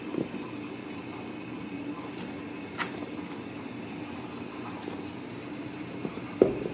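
Kittens at play on a tile floor: a few soft taps and knocks over a steady low hum, with one sharp thump near the end, the loudest sound.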